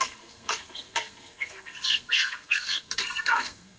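A small spoon clicking and scraping against a metal pot of hot liquid plastic as purple glitter flake is tapped into it. Three light clicks come in the first second or so, then a string of short, soft scrapes.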